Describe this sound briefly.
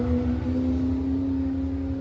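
Chevy Silverado's Duramax turbo-diesel V8 running flat out under heavy load, dragging a weight-transfer pulling sled. The engine note holds steady and high, with a deep rumble beneath it.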